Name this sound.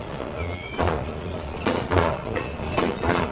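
power press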